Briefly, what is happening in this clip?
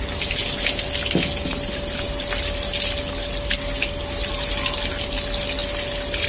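Tap water running in a steady stream and splashing onto a wet dog's coat and the concrete basin floor below, with hands rubbing through the fur.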